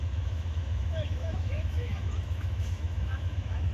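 Low, steady rumble of distant engines, with a few faint chirps over it about half a second in.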